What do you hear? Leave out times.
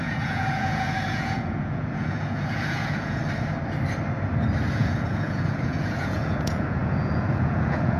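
A Class 43 HST power car's diesel engine and a train of Mk3 coaches rolling past.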